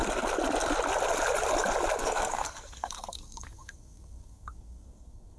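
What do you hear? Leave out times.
Hand splashing and swishing in shallow water, rinsing a plastic toy animal.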